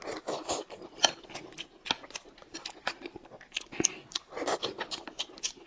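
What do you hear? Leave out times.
Close-miked eating sounds: a man chewing boiled dumplings, wet and smacking, with irregular sharp clicks that include chopsticks tapping the plate.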